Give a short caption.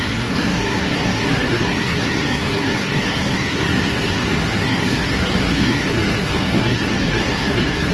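Airbus A320-214 airliner on landing approach, its CFM56 jet engines making a steady rushing noise that swells as it comes in low overhead.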